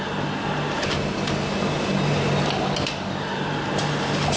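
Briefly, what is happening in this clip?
Automatic cotton swab making machine running: a steady low hum under rapid, irregular clicking and clattering of its mechanism.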